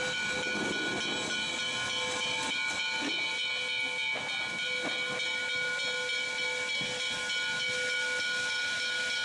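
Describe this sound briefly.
Canadian National 3254, a 2-8-2 Mikado steam locomotive, hissing steam steadily, a loud continuous hiss with several held high tones in it.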